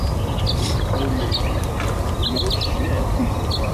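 Small birds chirping: short high notes every second or so, some in quick little clusters, over a steady low outdoor rumble.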